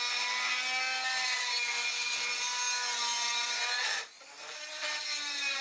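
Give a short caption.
1990s Dremel rotary tool with a small grinding bit grinding into the bolt holes of a metal lathe mounting plate, squaring off the tapered bottoms of the countersinks. Its high motor whine sags and rises in pitch as it bites and eases off.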